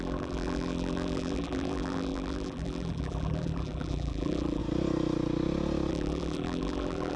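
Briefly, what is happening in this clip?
Dirt bike engine running hard under the rider, its pitch rising and falling again and again with the throttle, with occasional knocks and clatter from the bike.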